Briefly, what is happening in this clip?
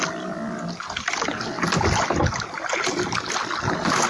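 Water slapping and lapping against the hull of a small wooden outrigger boat, in irregular surges, with scattered knocks.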